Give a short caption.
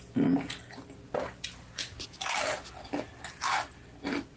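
Biting into and chewing a fried crab rangoon.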